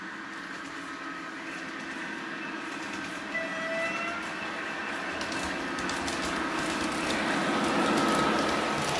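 Large-scale model of a DR class 132 'Ludmilla' diesel locomotive running on model track, its motor and gears humming and its wheels clicking over the rail joints. The sound grows louder as the locomotive approaches and is loudest as it passes close by, about seven and a half seconds in. A brief tone sounds about three and a half seconds in.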